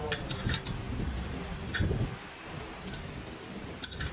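Steel wire and a flat bending bar clinking against a steel rod clamped in a bench vise as a wire barbell spring clamp is bent by hand: a handful of sharp metallic clinks at irregular intervals.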